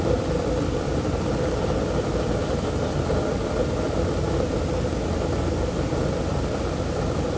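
Steady mechanical hum with a low rumble and a constant pitch, like a motor running.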